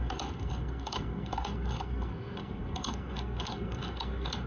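Light, irregular clicks and ticks of a precision screwdriver turning a small screw out of the plastic battery cover in a toy's handle.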